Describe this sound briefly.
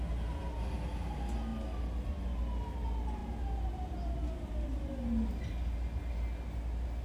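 Onboard running sound of a JR East 209 series electric train in a motor car.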